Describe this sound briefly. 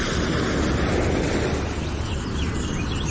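Outdoor nature ambience.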